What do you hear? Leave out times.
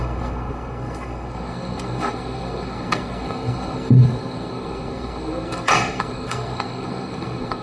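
Plastic back case of a Samsung Galaxy Tab 3 tablet being pried off with a plastic pry tool.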